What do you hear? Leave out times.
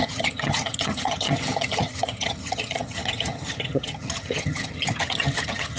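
A dog eating from a plastic tub, close up: a rapid, irregular run of wet chewing, smacking and licking sounds, with clicks of tongue and teeth against the plastic.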